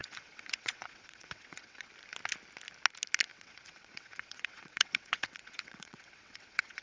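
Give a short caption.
Hail pelting down onto hail-covered ground: a dense, steady patter broken by many sharp, irregular clicks of stones striking close by.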